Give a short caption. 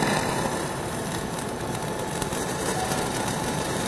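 Stick welding with a 6010 electrode on a downhill root pass.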